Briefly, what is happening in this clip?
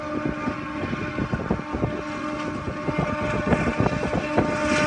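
Westbound CN intermodal train approaching and passing, led by EMD SD75I and SD60 diesel locomotives. The sound builds steadily.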